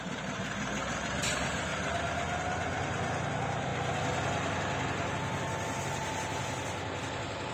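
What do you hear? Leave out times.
Delmarva Central EMD MP15 diesel switcher locomotive running close by as it moves its freight cars.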